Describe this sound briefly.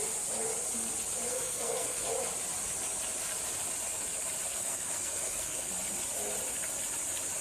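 Steady outdoor ambience at a polar bear pool: a constant high hiss with a low noise of water beneath it. Faint distant voices rise now and then.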